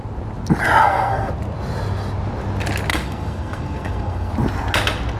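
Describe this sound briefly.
Handling clicks and knocks of a brake pedal depressor tool being wedged between the steering wheel and the brake pedal: a few scattered sharp clicks.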